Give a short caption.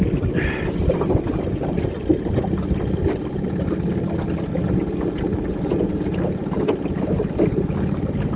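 A boat's motor running steadily at trolling speed, a low hum mixed with water and wind noise.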